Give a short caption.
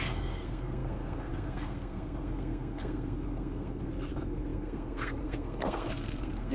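A boat motor running steadily with the boat under way, an even drone throughout.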